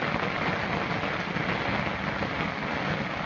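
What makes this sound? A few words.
rain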